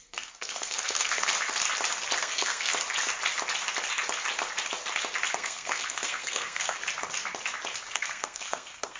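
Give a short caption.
Audience applause.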